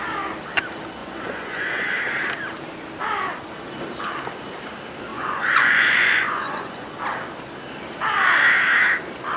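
Crows cawing: a series of harsh caws, three longer ones of about a second each standing out among several shorter calls.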